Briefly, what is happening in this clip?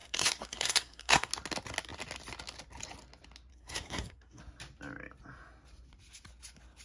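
Foil trading-card booster pack wrapper being torn open and crinkled.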